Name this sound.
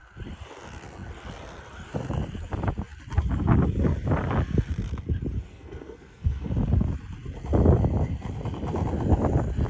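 wind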